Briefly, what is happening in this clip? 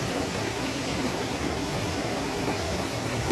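River rapids rushing over rocks: a steady, even rush of water.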